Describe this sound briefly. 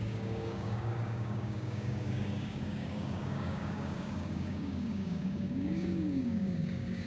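Motorcycle engines running on the circuit.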